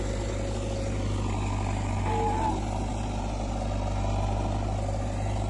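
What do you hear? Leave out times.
JCB 3DX Eco backhoe loader's diesel engine running steadily under working load while the backhoe arm digs.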